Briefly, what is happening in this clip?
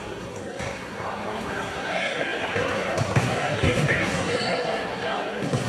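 Volleyballs being struck by hands and arms and bouncing off the court floor, repeated sharp hits throughout, echoing in a large sports hall. Players' voices call and chat throughout.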